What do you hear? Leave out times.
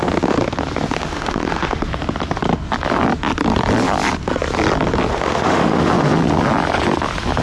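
Snowboard base and edges scraping and chattering over packed snow, a crackly scrape.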